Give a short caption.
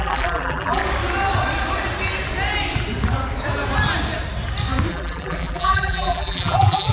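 Basketball game sounds on a hardwood gym court: a ball being dribbled with repeated bounces, sneakers squeaking on the floor, and indistinct voices of players and spectators calling out, all ringing in a large gym.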